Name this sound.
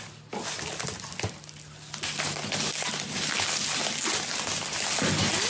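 plastic packaging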